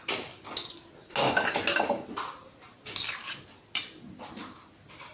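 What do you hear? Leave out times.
Spoon and utensils clinking and scraping against glasses and dishes as a drink is assembled: a string of irregular knocks.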